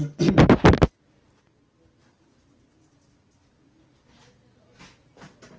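Handling noise: fingers rubbing and scraping across the phone's microphone in a loud burst of about a second, then a few faint rustles near the end.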